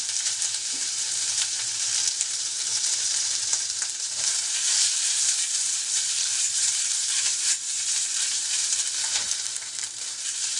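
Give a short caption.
Konjac cubes dry-frying in a stainless steel saucepan over a gas flame, sizzling steadily as their water cooks off.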